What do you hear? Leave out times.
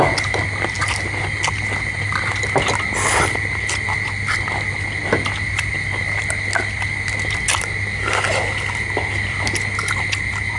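Eating at a table: scattered small clicks and taps of balut eggshells being cracked and peeled and spoons touching plates and bowls, a few sharper than the rest. Underneath runs a steady high-pitched whine and a low hum.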